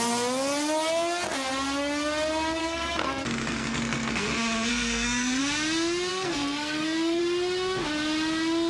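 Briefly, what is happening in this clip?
Naturally aspirated Honda Civic drag car's four-cylinder engine held at high revs, dipping and climbing in pitch several times.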